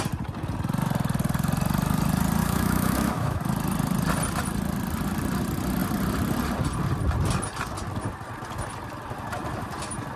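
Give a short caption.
Small motorcycle's engine running as the bike is ridden along a dirt road, its note rising and falling with the throttle.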